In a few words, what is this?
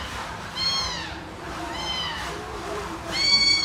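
kitten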